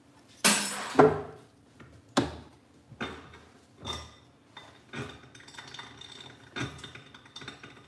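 Metal hand tools and parts clinking and clattering on a workbench: a loud double clank about a second in, then scattered single knocks and clinks about once a second.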